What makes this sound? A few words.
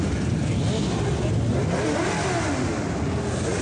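motorcycle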